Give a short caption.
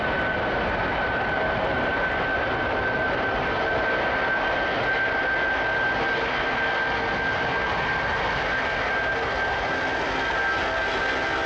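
British Airways Boeing 747-400's four Rolls-Royce RB211 jet engines running loud as the airliner moves along the runway.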